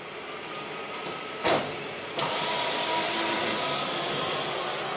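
Walk-behind floor scrubber-dryer starting up: a low machine noise builds, there is a knock about one and a half seconds in, and then its suction motor comes on, a steady rushing noise like a vacuum cleaner that carries on.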